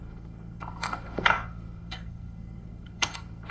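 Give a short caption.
Steel clamp parts being handled and set in place, giving a handful of short, sharp metallic clicks and knocks at irregular intervals.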